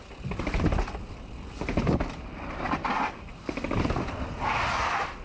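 Mountain bike riding fast down a wet paved alley: a constant wind rumble on the microphone, tyre hiss on the wet surface that swells twice, and knocks and rattles from the bike over bumps.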